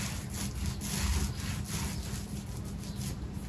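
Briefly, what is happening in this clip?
Small paint roller being rolled back and forth over a flat cabinet door, applying a thin coat of white paint: soft, repeated rubbing strokes.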